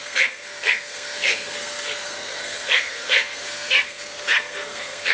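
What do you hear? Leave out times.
Small Pomeranian barking in repeated high, sharp yaps, often in quick pairs, over the steady hum of a running vacuum cleaner.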